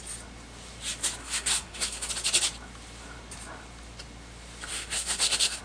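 A faint one-inch watercolor brush scrubbing paint onto wet paper in two bursts of quick, short strokes: one about half a second in and one near the end.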